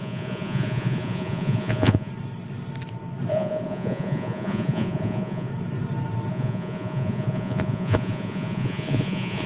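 Wooden toy subway train rolling along wooden toy track: a steady low rumble of its wheels, with a sharp knock about two seconds in and another near eight seconds.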